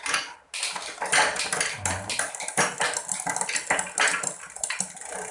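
Bicycle chain running over the rear cassette and derailleur as the drivetrain is turned through a shift test, a dense metallic clatter and clicking that begins about a second in. The chain does not climb onto the last sprocket, a sign that the derailleur's limit screw is set too tight.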